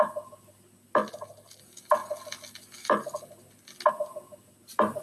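Sharp knocks of a hard object, evenly spaced about one a second, each with a brief ringing, and two in quick succession near the end.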